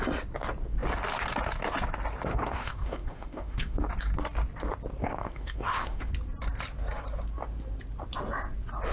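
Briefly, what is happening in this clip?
Close-miked eating of roast chicken: a person biting and chewing, heard as a long irregular run of short, sharp mouth clicks and chews.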